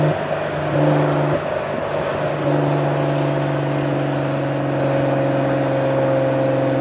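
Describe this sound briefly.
Exhaust note of a 1998 Acura NSX-T's 3.2-litre V6 through an aftermarket GT Lightweight exhaust, heard close to the tailpipes.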